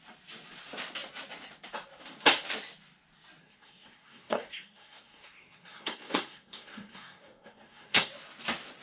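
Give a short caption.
Foam packaging of a model-aircraft box being handled and lifted out: irregular rubbing, rustling and light knocks of foam pieces.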